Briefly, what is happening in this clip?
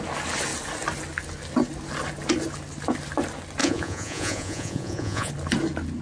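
Fish in escabeche sauce simmering in a steel wok, with a spatula scraping and knocking against the pan a dozen or so times.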